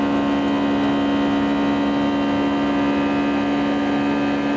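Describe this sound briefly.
Airbus A320 turbofan engines at climb power, heard inside the cabin: a steady drone with a strong low hum and a spread of fainter steady whines over a rush of air.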